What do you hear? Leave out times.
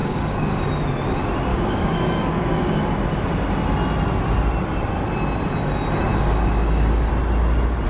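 Volvo B10M bus under way, heard from inside: the low drone of its THD102KF straight-six diesel with a high transmission whine from the Voith DIWA automatic gearbox. The whine rises and falls with road speed and drops suddenly in pitch a few times.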